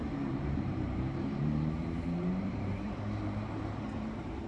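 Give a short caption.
Intercity coach's diesel engine pulling away under load.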